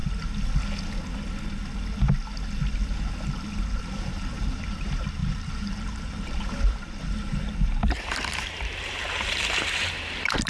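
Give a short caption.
Pool water heard through a submerged camera's housing: a steady, muffled low rumble.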